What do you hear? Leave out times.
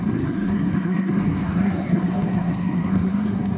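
Road traffic: cars running along a busy street in a steady low rumble.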